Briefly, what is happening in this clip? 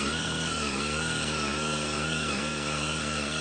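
Ching Yee CY80 mini rotary tiller's 5 hp engine running steadily under load as its six rotary tilling blades dig into the soil, the engine note wavering slightly as the tines bite.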